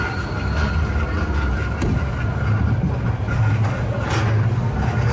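Ghost train ride car rumbling along its track, with a steady faint whine over the low rumble. A single sharp knock about two seconds in.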